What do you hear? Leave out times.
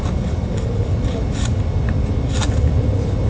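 Silver Fox Bushcraft Knife's blade shaving a wooden spoon blank.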